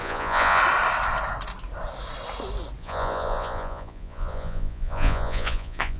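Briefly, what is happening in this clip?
Close-miked tearing of a whole steamed chicken on aluminium foil.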